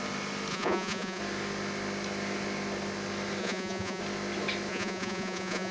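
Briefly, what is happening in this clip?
Low steady electrical hum from running aquarium equipment.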